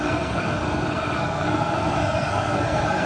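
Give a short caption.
Chinese 5 kW diesel air heater running on startup. Its fan and burner make a steady whir, with a few constant tones over a rushing noise, as the heater begins blowing warm air.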